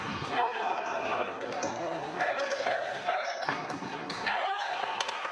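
Futsal players shouting short calls in a sports hall, with the knocks of the ball being kicked and bounced on the hall floor during play.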